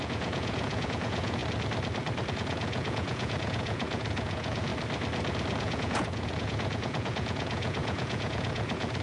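Rapid, continuous fire from a bank of 12.7 mm (.50 calibre) machine guns in an F-86 Sabre's nose: one long unbroken burst, with a single sharper crack about six seconds in.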